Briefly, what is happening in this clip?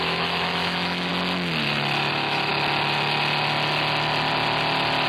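BMW R1200RT's boxer twin engine running at road speed, picked up by a bike-mounted camera.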